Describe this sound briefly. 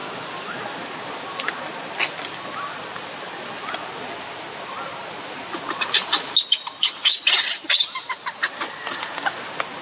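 Steady high-pitched drone of insects in the undergrowth.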